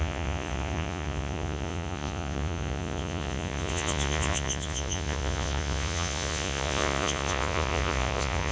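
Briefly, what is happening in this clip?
Heavy construction machine's diesel engine running steadily.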